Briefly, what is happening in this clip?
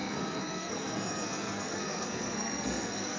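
Auerbach AX7-M deep drilling and milling machine running, a steady mechanical whine with several constant tones and no pauses.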